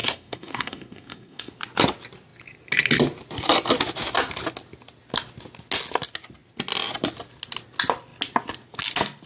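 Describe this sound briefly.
Plastic blister packaging and its cardboard backing being torn open and crinkled to free a diecast toy car: irregular scratchy tearing and crackling in stop-start bursts.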